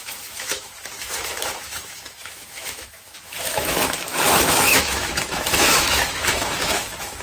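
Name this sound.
nylon fabric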